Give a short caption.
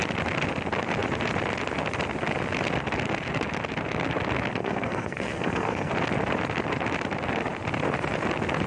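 Steady rushing noise of wind buffeting the microphone.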